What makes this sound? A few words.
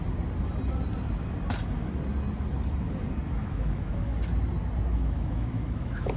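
clogs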